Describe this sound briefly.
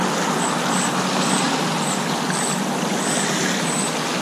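Small lake waves lapping steadily on a sandy shore, over a steady low hum.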